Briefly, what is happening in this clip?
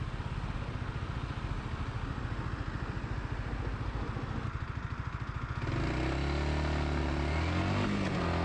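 Yamaha XSR125's single-cylinder four-stroke engine on the move.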